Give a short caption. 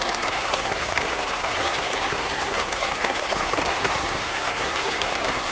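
Steady running water of a stream.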